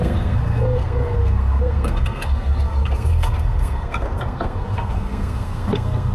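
Scattered light clicks and knocks of a wooden Stevenson screen (thermometer shelter) being opened and its thermometers handled, over a steady low rumble.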